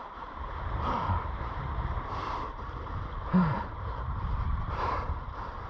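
An angler breathing hard, with short grunts of effort about a second in and again about three and a half seconds in, while fighting a hooked fish on a surf rod, with wind rumbling on the microphone.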